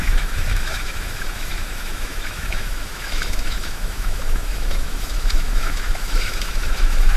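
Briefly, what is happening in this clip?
Splashing water as a hooked striped bass thrashes at the surface in shallow surf, over a steady low rumble of wind on the microphone, with a few brief knocks.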